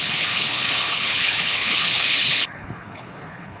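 Onion-and-tomato masala sizzling in oil in an aluminium pot, a steady hiss that cuts off suddenly about two-thirds of the way through, leaving a much quieter background with a faint click.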